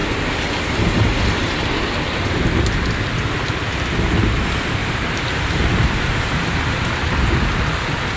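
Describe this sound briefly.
Heavy rain drumming on a vehicle's roof and windows, heard from inside the cabin as a dense, steady wash with a low rumble.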